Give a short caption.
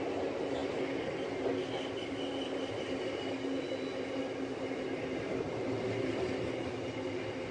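Container wagons of a long freight train rolling steadily past, with a continuous rumble of wheels on rail and steady squealing tones from the wheels.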